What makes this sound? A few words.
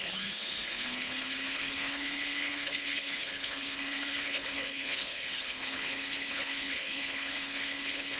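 rotary tool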